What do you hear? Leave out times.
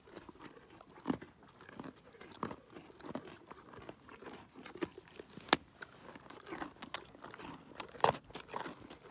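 A horse biting and chewing carrots close up.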